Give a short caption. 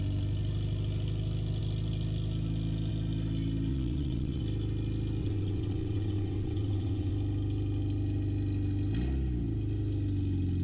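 Subaru engine swapped into a VW Beetle running at the exhaust just after starting: a steady idle.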